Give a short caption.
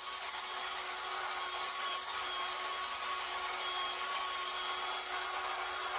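Electric angle grinder running continuously against a concrete floor, grinding old carpet-glue residue off the slab, with small dips in level as it is moved over the surface.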